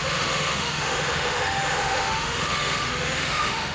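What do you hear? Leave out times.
Off-road vehicle engine running, with a high whine that rises and falls in pitch over it.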